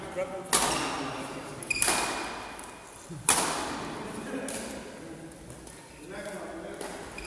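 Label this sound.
badminton racket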